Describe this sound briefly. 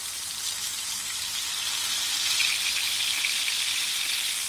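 Chapli kababs (minced-meat patties) sizzling steadily as they shallow-fry in oil in a black iron pan, with a few sharp clicks.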